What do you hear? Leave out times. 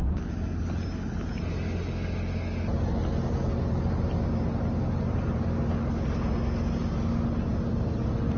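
Steady low rumble of road and vehicle noise.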